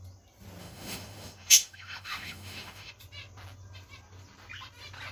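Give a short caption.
Pet budgerigars giving short, scattered chirps and chatter.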